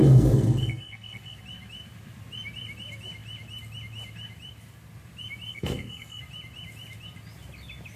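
Car exhaust with headers, no catalytic converters and Flowmaster single-chamber 10 Series mufflers running loud, then cutting off about half a second in. A bird then repeats a short chirp several times a second, with a single sharp knock about midway.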